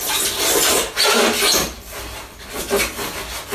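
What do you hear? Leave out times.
Hands scraping and breaking away the wall of a white polystyrene (styrofoam) box: a series of irregular scraping, rasping strokes.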